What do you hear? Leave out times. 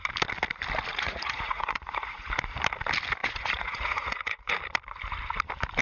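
Sea surf crashing over rocks and washing across the pole-mounted camera, a loud churning rush of water with a low rumble and many sharp knocks and buffets on the camera housing.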